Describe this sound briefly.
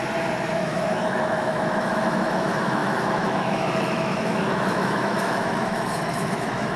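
Steady road and engine noise inside a car cabin at highway speed.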